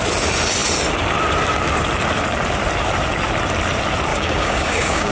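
Mackerel-and-radish braise simmering in a wide steaming pot: a steady hiss, with a short sharper hiss about half a second in.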